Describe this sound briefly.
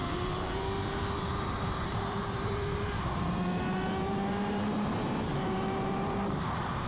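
2018 Kawasaki ZX-6R's inline-four engine running at high revs on a racetrack.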